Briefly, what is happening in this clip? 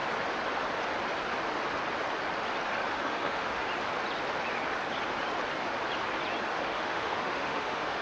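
Mountain creek running water: a steady, unchanging babble and rush with fine splashy detail throughout.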